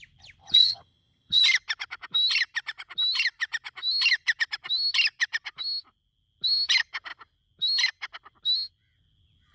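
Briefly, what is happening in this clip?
Grey francolin calling: single sharp notes here and there.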